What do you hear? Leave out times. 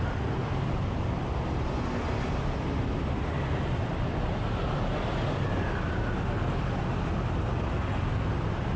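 Street traffic noise: a steady low rumble of vehicles passing, without a break.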